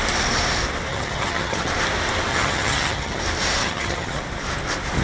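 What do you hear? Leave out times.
Steady hiss of a rain-wet city street, with traffic and wet surfaces giving an even noise.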